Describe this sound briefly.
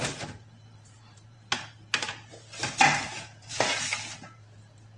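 Aluminium steamer pot knocked and clanked about on a stone countertop while small batter-filled molds are set down inside it. About a dozen irregular knocks and clatters are spread through, with a steady low hum underneath.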